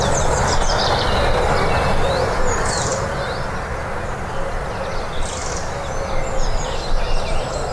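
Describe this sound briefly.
Birds calling and singing: many short, high chirps and phrases over a steady background hiss.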